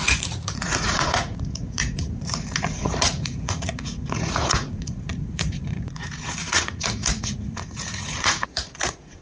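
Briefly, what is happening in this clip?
Toy packaging being torn open and handled, heard as bursts of tearing and crinkling with scattered clicks and taps.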